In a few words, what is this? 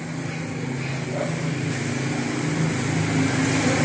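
vehicle engine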